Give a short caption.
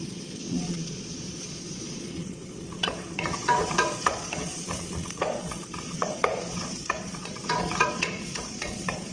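Sliced onions and green chilies sizzling in a little oil in a non-stick pot.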